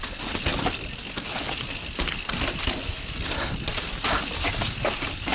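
Full-suspension mountain bike, a Yeti SB140, riding down a rocky trail: tyres rolling over dirt and rock under a steady rush of noise, with frequent knocks and rattles as the bike hits the chunk.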